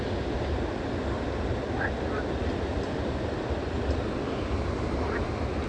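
Steady rushing riverside noise of flowing water, with a flickering low rumble and a few faint short chirps.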